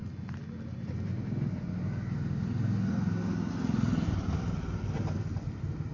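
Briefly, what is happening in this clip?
A motor vehicle passing by.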